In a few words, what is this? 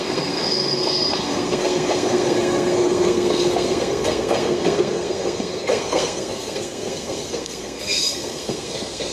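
electric train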